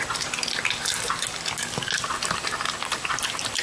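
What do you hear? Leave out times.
Miniature pinscher chewing and gnawing on a piece of raw chicken, a steady run of irregular short clicks and smacks from its jaws.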